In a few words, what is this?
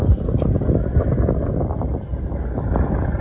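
wind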